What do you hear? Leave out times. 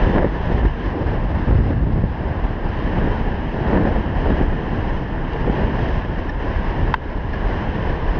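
Strong ridge-top wind buffeting the microphone in a steady rumble while a mountain bike rolls over grass, with a few faint knocks from the bike.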